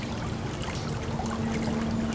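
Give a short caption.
Creek water trickling and running steadily, under a steady low hum.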